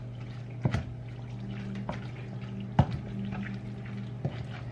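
A spoon stirring a thick meat mixture in a pot, with several sharp knocks of the spoon against the pot, the loudest about three seconds in. A steady low hum runs underneath.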